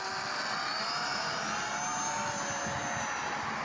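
Electric motor and propeller of a mini RC Messerschmitt warbird flying past: a high buzzing whine, loudest at the start, that drops slightly in pitch and fades as the plane flies away. Wind buffets the microphone underneath.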